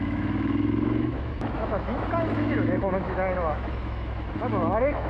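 Ducati 916's 90-degree V-twin engine running steadily at low revs in city traffic, with the rider talking over it.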